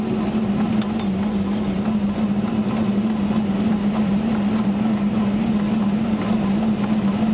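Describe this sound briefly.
Steady cockpit noise of a Boeing 747-400 rolling slowly on the ground after landing: an even rushing of air and rain with a constant low hum.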